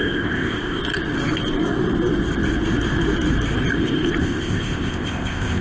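Model train running along its track, heard from a camera riding on it: a steady rumble of wheels and motor with a faint whine, and two short clicks about one second and four seconds in.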